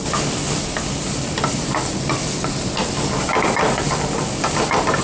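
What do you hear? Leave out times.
Diced pancetta sizzling in a frying pan over medium heat as it renders its fat and browns, with a wooden spatula scraping and tossing it around the pan in several quick runs of strokes.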